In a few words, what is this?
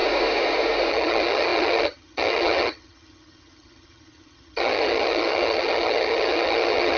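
radio static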